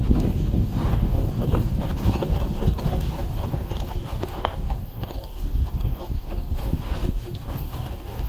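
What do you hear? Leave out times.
Mountain bike riding fast down a dirt forest trail: tyres on dirt under a constant low rumble, with frequent rattles and knocks from the bike over bumps.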